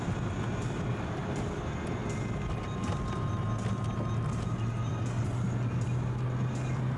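VW Jetta driving, heard from inside the cabin: a steady low engine hum under road and wind noise, the engine's pitch rising a little in the second half.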